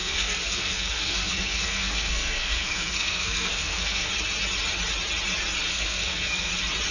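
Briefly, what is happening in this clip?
Bathroom sink faucet running steadily, its stream of water falling onto a cat lying in the basin.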